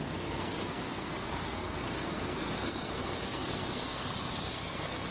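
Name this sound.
tractor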